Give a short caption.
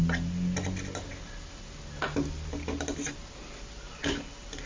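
Thin metal pick and tweezers scraping and clicking against a glued circuit board and the walnut case as the board is pried loose, in irregular small ticks and scrapes.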